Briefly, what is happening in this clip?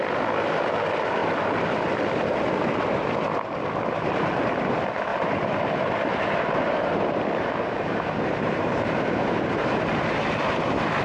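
Firefighting helicopter hovering low over a lake with its snorkel hose in the water, refilling its tank: steady rotor and turbine noise.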